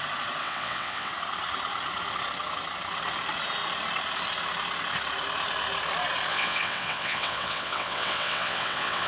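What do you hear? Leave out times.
A tractor's diesel engine running steadily under load.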